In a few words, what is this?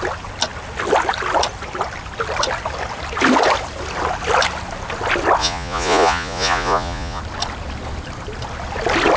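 ticking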